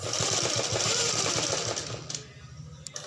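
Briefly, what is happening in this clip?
Derby sewing machine stitching a silk blouse neckline in three short runs, stopping briefly between them while the fabric is turned and guided.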